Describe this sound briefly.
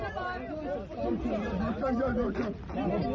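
Several people's voices talking over one another, the words indistinct.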